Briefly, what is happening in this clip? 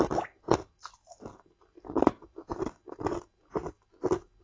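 Chunks of hard clear ice being bitten and chewed close to a clip-on microphone.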